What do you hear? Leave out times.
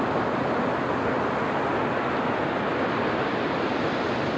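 Ocean surf washing onto a sandy beach.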